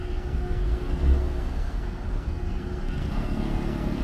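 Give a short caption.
Street traffic.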